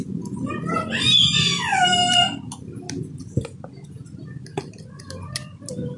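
One long, high, meow-like animal call about a second in, rising and then falling in pitch. Afterwards come a few light clicks of metal tweezers working on the phone's circuit board.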